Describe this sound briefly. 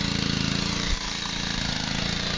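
Gas pressure washer engine running steadily while the wand sprays water in spurts.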